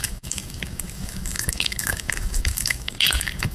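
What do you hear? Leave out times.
ASMR lotion sounds: hands slick with lotion rubbed and squeezed together close to the microphone, making irregular sticky clicks.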